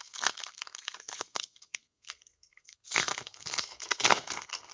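Foil wrapper of a hockey card pack crinkling as it is handled and torn open by hand. A first spell of crinkling gives way to a louder burst of tearing and crinkling about three seconds in.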